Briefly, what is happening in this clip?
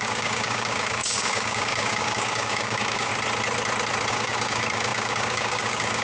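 Scania truck diesel engine idling steadily, heard up close at the clutch housing's inspection opening.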